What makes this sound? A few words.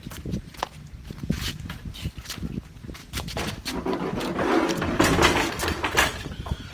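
cargo box handling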